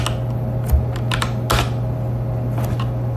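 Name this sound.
clicks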